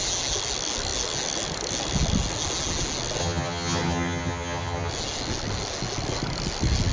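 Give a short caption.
Fly reel's ratchet drag buzzing as a hooked barbel pulls line off the spool, in three long spells with short breaks between, over a steady low rush of river water.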